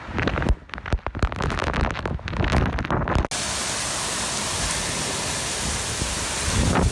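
Rain, hail and strong wind in a thunderstorm. For about three and a half seconds there are irregular sharp taps and low thumps of wind striking the microphone. Then the sound changes suddenly to a steady hiss of heavy rain, with a louder gust of wind near the end.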